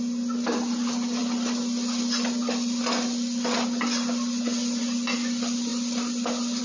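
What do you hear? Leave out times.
Chopped aromatics and spices sizzling as they fry in oil in a nonstick saucepan. A wooden spoon stirs, scrapes and taps against the pan and spice jar now and then.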